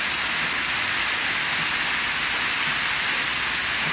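Rain falling steadily: an even, continuous hiss.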